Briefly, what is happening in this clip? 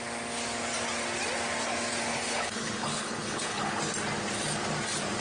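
A workshop machine running with a steady hum.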